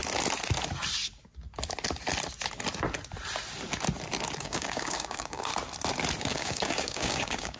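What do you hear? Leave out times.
Thin clear plastic bags crinkling and rustling as toy parts are handled inside them and pulled out, with a few brief pauses.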